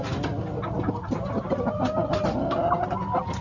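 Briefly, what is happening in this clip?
Chickens making low clucking and cooing calls, with many scattered sharp clicks.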